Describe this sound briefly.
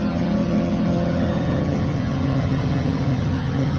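ATV engine revving hard and held at high revs as the quad churns through a deep mud hole with its wheels spinning and throwing mud.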